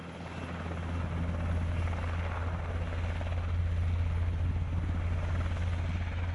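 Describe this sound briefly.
NH90 naval helicopter's main rotor and twin turbine engines running close by as it hovers low.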